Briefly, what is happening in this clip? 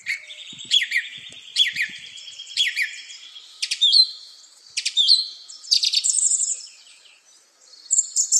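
Several songbirds singing and calling in the trees.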